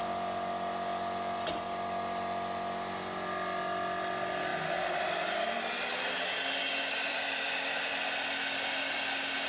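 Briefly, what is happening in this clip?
CNC milling spindle running with a steady whine.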